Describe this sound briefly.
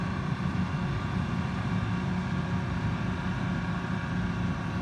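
A river towboat's diesel engines running in a steady drone as it pushes a string of barges, with a constant low hum.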